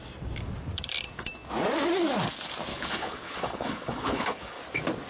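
A plastic cable tie is zipped tight with a short rasp about a second in, followed by a click. About two seconds in, a creak rises and then falls in pitch, and a few light clicks and knocks of handling come near the end.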